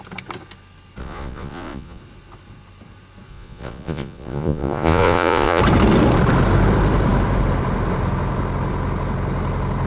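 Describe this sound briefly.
Cessna 150's Continental O-200 four-cylinder aircraft engine being started.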